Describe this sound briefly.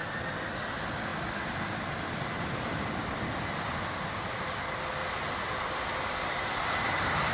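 Boeing 767-200ER's twin turbofan engines on the takeoff roll: a loud jet roar with a steady high whine.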